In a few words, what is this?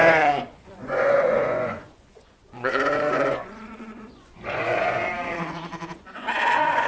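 sheep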